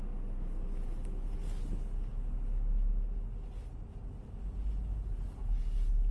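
Low, steady rumble of a Renault car's engine and tyres heard from inside the cabin while driving, dipping briefly about four seconds in.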